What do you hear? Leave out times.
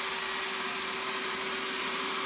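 First-generation Xiaomi Mi robot vacuum running steadily on its mapping pass, a constant whir of its suction fan and brushes.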